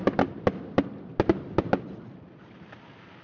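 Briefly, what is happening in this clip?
Aerial fireworks display: repeated sharp bangs of shells bursting, building into two dense volleys of rapid bangs and crackling with a short lull between.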